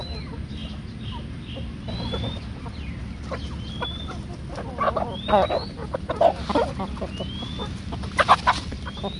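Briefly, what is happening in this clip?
Free-range chickens and roosters clucking as they forage.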